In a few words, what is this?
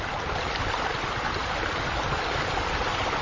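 water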